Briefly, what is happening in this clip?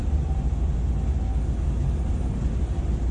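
Cab interior of a 2007 Scania R480 truck cruising at steady speed: the straight-six diesel engine and tyre-on-road noise make an unbroken low drone.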